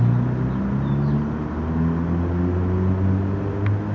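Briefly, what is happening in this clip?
Class 67 diesel locomotive's V12 two-stroke engine running steadily as the train approaches.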